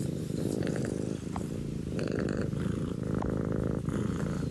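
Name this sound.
cat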